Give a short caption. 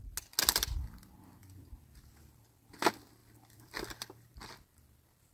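A woven plastic sack rustling and crinkling as it is handled on stony ground, in a few separate bursts.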